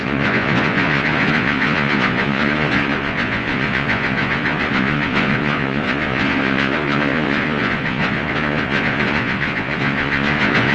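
Steam locomotive running at speed, heard from its cab: a steady rumble and rattle with a fast, continuous clatter of wheels and running gear.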